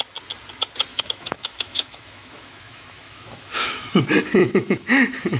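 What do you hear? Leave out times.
A quick run of light clicks and taps.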